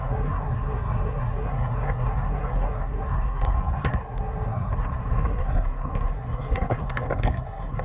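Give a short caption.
Wind buffeting the microphone of a bike-mounted camera as a road bicycle rolls fast over pavement, a steady heavy rumble with road rattle and a few sharp knocks from bumps.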